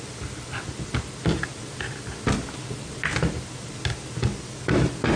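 Scattered light clicks and taps of hands handling the back of a Fluke 279 FC multimeter's plastic case and rubber holster, fingers working at the screw on its back panel, with a cluster of louder knocks near the end.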